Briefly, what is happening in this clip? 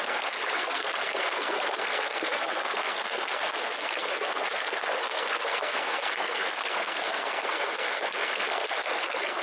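Shallow stream flowing steadily over rocks and stones, its water trickling and splashing without pause.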